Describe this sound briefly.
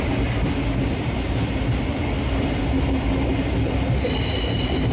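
Passenger train moving along the platform with a steady rumble.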